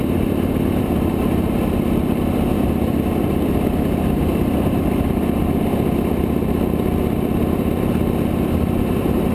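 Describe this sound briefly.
Victory High-Ball motorcycle's V-twin engine running at a steady cruise, its even note over a steady haze of road noise.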